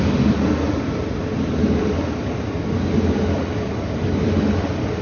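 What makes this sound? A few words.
train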